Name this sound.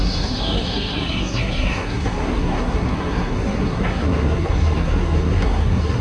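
bird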